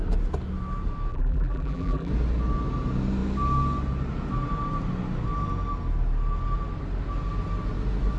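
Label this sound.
backup alarm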